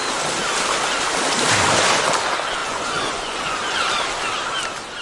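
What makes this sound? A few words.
surf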